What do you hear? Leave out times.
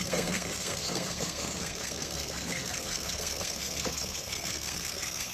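Motor-driven cast-metal meat grinder running and grinding soft food, a steady mechanical running noise with a high whine over a low hum.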